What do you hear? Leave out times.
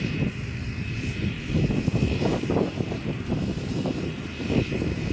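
Wind buffeting the microphone.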